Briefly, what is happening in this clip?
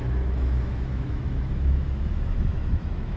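City street traffic.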